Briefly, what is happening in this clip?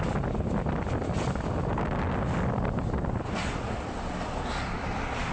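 Diesel-hauled passenger train running along the track, heard from an open coach window: a steady rumble of wheels on the rails with scattered sharp clicks from the rail joints.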